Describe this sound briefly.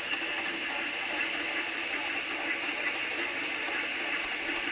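Variable-speed metal lathe running steadily with its chuck spinning, a constant mechanical whine.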